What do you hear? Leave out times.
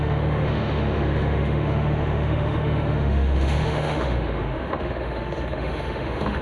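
Vehicle engine running with a steady low drone as it drives slowly over a rough, muddy dirt yard and road, its pitch shifting now and then.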